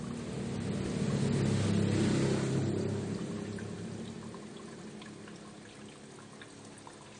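Aquarium filter running: water pouring and splashing into the tank over a steady motor hum. The water noise swells loudest about two seconds in and then eases off.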